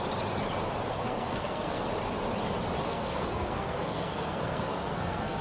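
Steady outdoor natural ambience: an even, unbroken background noise, with faint high-pitched chirping in the first half-second.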